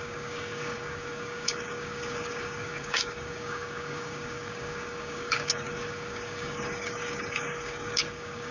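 Scattered light clicks and taps from spade connectors and a small hand tool being worked at wiring terminals, the sharpest click about three and a half seconds in, over a faint steady tone.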